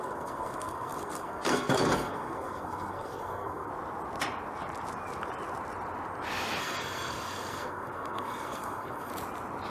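Two sharp clacks in quick succession about one and a half seconds in, a utensil knocking against the steel tabletop while a pizza is cut and served. Under it, the steady rush of the gas broiler's burner running.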